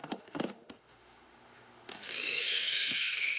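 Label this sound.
toucan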